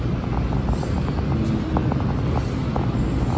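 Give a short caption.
Shop interior background.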